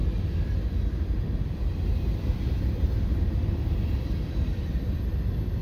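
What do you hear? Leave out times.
Freight train cars rolling past: a steady rumble of steel wheels on rail with clickety-clack over the rail joints.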